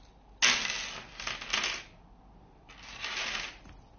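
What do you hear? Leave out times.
Handling of a leather cigarette case with brass press-stud snaps: sharp clicks of the snaps and of hard parts touching the table, and the soft rustle of leather and a cardboard cigarette pack being worked into the case.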